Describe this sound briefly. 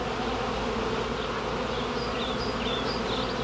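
A large mass of honey bees buzzing in a loud, steady hum as the relocated colony settles into its nuc box.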